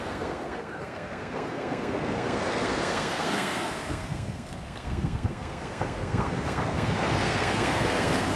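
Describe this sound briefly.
Surf breaking and washing up a sandy beach, a rushing noise that swells and ebbs in long surges, with wind buffeting the microphone.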